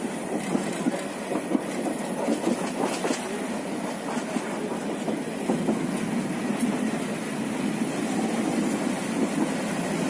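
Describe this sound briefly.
Bangladesh Railway Kalni Express passenger train running at speed, heard from on board: a steady rumble of wheels on rails with clickety-clack over the joints.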